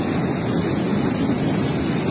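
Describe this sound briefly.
Muddy flash-flood water rushing past in a fast torrent: a loud, steady roar of water.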